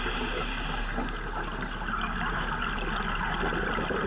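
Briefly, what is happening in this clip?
Underwater sound of a scuba diver breathing through a regulator.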